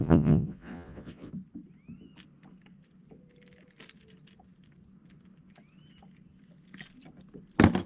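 Handling noise on a plastic kayak as a small peacock bass is held in a fish grip and pliers work a lure's hook free: a burst of clattering at the start, then faint small clicks, and two loud knocks close together near the end.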